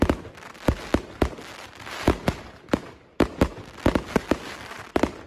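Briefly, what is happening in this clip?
Consumer fireworks display going off: a rapid run of bangs and crackles.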